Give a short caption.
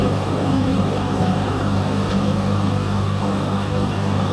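Several Hotpoint washing machines running a spin-only cycle together.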